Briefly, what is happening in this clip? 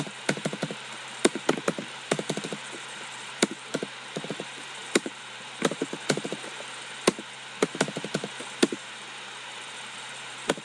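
Computer keyboard keys clicking in short irregular runs as numbers are typed in, over a steady faint hiss.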